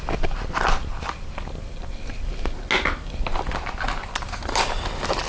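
Plastic shrink wrap crinkling and crackling as it is torn and peeled off a cardboard trading-card box, in scattered sharp crackles.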